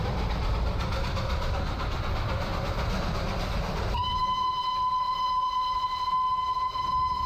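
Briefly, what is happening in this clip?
Darjeeling Himalayan Railway steam locomotive hissing steam over a low rumble.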